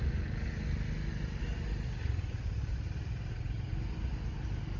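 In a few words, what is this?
traffic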